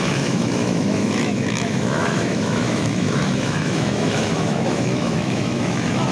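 Several dirt bike engines running at once around a motocross track, a steady drone with revs rising and falling.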